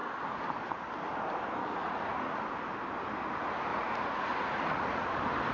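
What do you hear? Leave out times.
HXD1D electric locomotive hauling a train of 25K passenger coaches, approaching and passing.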